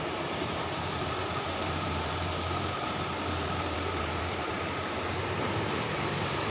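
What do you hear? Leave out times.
Farm tractor engine running steadily as it tows a water tanker, under a loud, even hiss.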